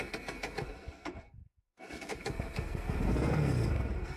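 Motorcycle engine running at a steady idle, its firing pulses evenly spaced. The sound cuts out briefly, then the engine is revved, its pitch rising and falling, and a second rev begins near the end.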